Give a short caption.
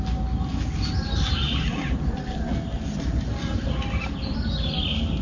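Riverside outdoor ambience.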